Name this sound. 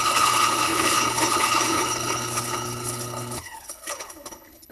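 coffee grinder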